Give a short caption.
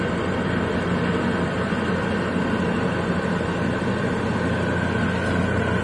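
Steady low drone of ship engines: the harbour tug pushing against the container ship's hull and the ship itself, a constant hum with no breaks.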